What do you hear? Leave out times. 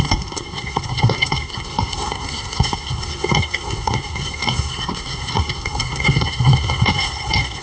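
A plastic flying-saucer hamster wheel clicking and rattling as two dwarf hamsters run on it, with the quick patter of their feet on the plastic.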